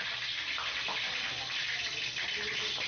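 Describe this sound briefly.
Hot oil sizzling around a whole fish and garlic cloves shallow-frying in a pan: a steady hiss thick with fine crackles.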